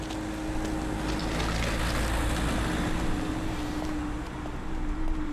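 A vehicle passing by, a low rumble and rush of noise that swells about one and a half seconds in and then eases off, over a steady held tone.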